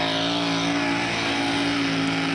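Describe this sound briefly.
Small-block V8 mud truck running hard through a mud pit. The engine holds high revs and steps in pitch several times, over the hiss of mud and water spraying.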